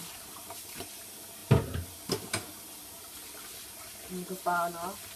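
Kitchen tap running into a plastic bowl of chicken meatballs in a stainless steel sink, with hands swishing the meatballs through the water. A few sharp knocks come about one and a half seconds in.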